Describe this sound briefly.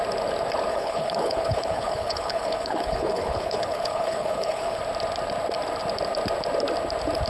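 Underwater reef ambience picked up by a submerged camera: a continuous crackle of fine clicks over a steady hum, with irregular low thuds of water moving against the housing.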